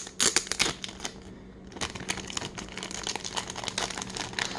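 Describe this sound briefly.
A paper mailer envelope being torn open and handled, with irregular crinkling and several sharp rips.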